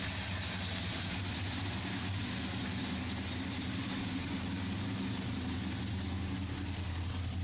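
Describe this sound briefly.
1970 Oldsmobile Cutlass W-31's 350 V8 idling steadily.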